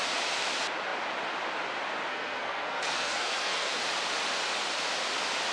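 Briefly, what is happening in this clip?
Waterfall swollen with brown floodwater pouring down stepped rock, a steady loud rushing of water.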